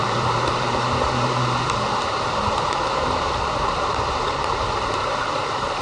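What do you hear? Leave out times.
Steady rush of a small rocky woodland stream with rain falling, scattered raindrop ticks over it.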